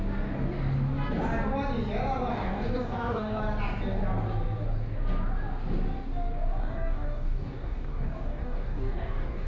中華人民共和國上海黃浦區 - In the restaurant
In the restaurant, Binaural recording, Zoom H6+ Soundman OKM II
Shanghai, China, 29 November 2013